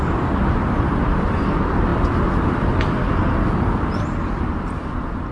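Steady outdoor background noise: a low rumble with hiss above it, with a couple of faint, short, high chirps.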